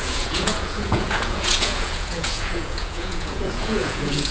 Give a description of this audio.
In the evening. Walking on the gravel path to the abbey church accompanied by some other visitors. Clervaux, Abtei St. Mauritius, Kiesweg, Am Abend. Auf dem Kiesweg zur Abteikirche laufend, begleitet von einigen Besuchern. Clervaux, abbaye Saint-Maurice, chemin en graviers, Le soir. Marche sur le chemin en gravier vers l’église de l’abbaye, accompagné de quelques visit, Project - Klangraum Our - topographic field recordings, sound objects and social ambiences